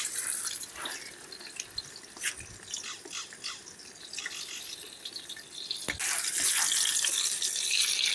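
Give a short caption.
Water splashing and trickling in several long stretches, with quieter gaps between them.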